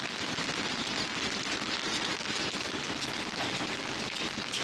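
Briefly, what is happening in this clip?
Steady city street ambience heard while walking on a brick sidewalk: a continuous hiss with scattered light clicks and taps.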